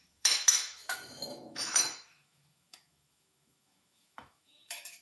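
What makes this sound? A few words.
steel containers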